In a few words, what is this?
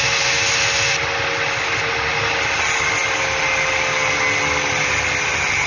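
power tool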